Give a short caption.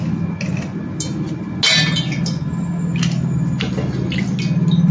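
A slate pencil scraped with a small serrated blade over a steel plate: scattered scratchy clicks.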